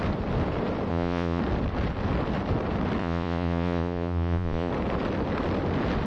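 Steady wind buffeting on the microphone of a moving motorcycle, heavy and low, with the rush of the ride underneath.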